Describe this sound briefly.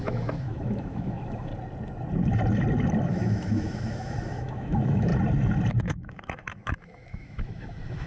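Scuba regulator breathing heard underwater through a camera housing: hissing inhalations alternating with bubbling, rumbling exhalations, cycling over several breaths.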